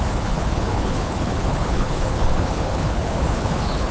Recorded inside Lickey Hills Country Park with a Zoom H4n.